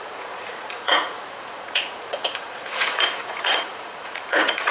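A tiny flathead screwdriver ticking and scraping against the carburetor of a Predator 212 engine as the stock brass main jet is unscrewed. About ten sharp metal ticks come at uneven intervals.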